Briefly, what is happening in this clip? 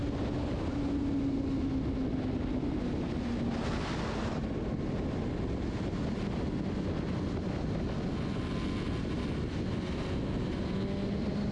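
Motorcycle engine running at road speed under heavy wind rush on the microphone, its low drone drifting slowly up and down in pitch with the throttle.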